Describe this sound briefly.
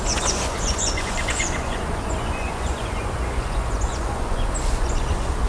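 Outdoor riverbank ambience: a steady low rumble, with small birds chirping in short, high calls now and then.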